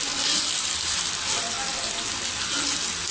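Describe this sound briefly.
Spice-coated beef cubes sizzling on a tawa: a steady frying hiss.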